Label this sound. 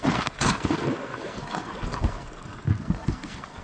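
bilge pump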